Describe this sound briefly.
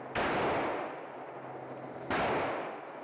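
Gunshots from a Glock 41 pistol in .45 ACP, fourteen in all, each ringing briefly off the walls of an indoor range lane.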